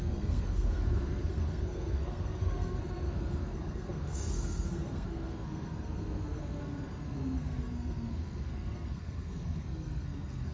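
Inside the passenger cabin of a Škoda ForCity Smart Artic tram running along its track: a steady low rumble with a faint motor whine that slides in pitch, and a brief high hiss about three and a half seconds in.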